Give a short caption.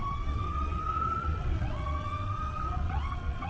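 A siren sounding from a parade vehicle: a tone that rises slowly, drops back and starts again, repeating.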